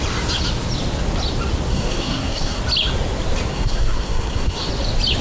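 Small birds chirping now and then, short high calls scattered through, over a low steady rumble of outdoor background noise.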